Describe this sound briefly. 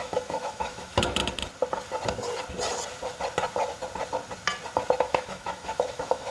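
A spoon or spatula stirring and scraping a pan in quick, irregular strokes, with green paste and masala frying and sizzling in clarified butter.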